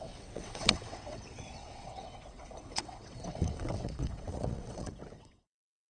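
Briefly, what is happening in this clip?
Pedal-drive kayak under way: water washing along the plastic hull.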